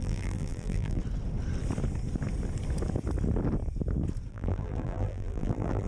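Wind buffeting the camera microphone on a fast mountain-bike descent, over the rush of tyres on a dirt trail, with frequent short clicks and knocks from the bike rattling over the rough ground.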